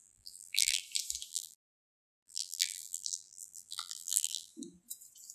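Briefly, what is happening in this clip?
Red slime squeezed out of a plastic piping bag: wet squishing and crackling of the bag and slime, in two stretches with a brief pause between.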